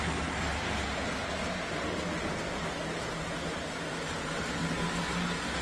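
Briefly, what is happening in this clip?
Model train running on O gauge track.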